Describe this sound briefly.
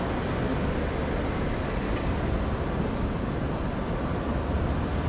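City street ambience: a steady, even rumble of traffic with no single sound standing out.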